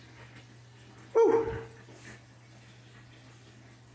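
Low steady hum with a faint watery trickle from an aquaponics grow-bed system running its pumps. About one and a half seconds in there is a single brief vocal sound whose pitch falls.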